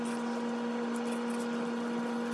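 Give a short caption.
A steady electrical hum, one low tone with fainter higher overtones that never changes.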